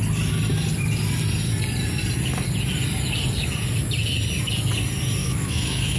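Rural garden ambience: birds chirping over a steady high insect drone, with a low steady rumble underneath.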